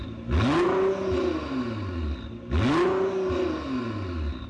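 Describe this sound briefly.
2017 Nissan GT-R R35's 3.8-litre twin-turbo V6 idling.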